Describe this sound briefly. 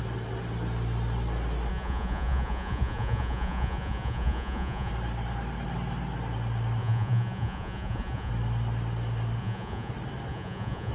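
CrossCountry Class 220 Voyager diesel multiple unit's underfloor Cummins diesel engines running as the train moves slowly alongside the platform: a loud, steady low drone that swells and eases a little.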